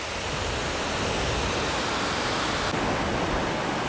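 Sea waves washing against a rocky shoreline: a steady rushing noise that swells slightly and then holds.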